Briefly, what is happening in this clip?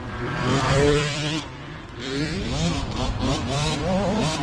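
Youth dirt bike engines revving hard, the pitch climbing and dropping over and over as the riders accelerate, shift and back off along the trail.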